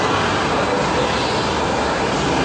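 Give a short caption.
Steady rumbling background noise of a gym floor, with no distinct impacts or clanks.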